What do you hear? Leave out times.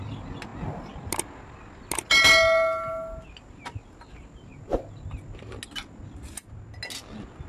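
Metal tools and tubing being handled on a concrete floor: scattered clicks and knocks.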